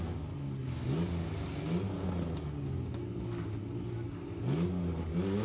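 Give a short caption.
Several demolition derby cars' engines revving up and down over and over, overlapping one another, with a few sharp knocks among them.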